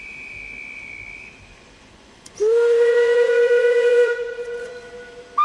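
A narrow-gauge steam locomotive's whistle sounds a loud, low blast of about a second and a half over a hiss of steam, after a faint, thin, high whistle tone at the start. Near the end a second, higher-pitched whistle blast begins.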